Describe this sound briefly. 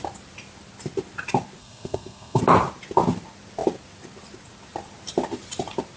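A dog gnawing on a large bone: irregular crunches and clicks of teeth on bone.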